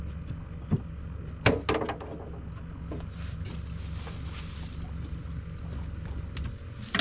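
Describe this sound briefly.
Boat's outboard motor running steadily at cruising speed with wind buffeting the microphone.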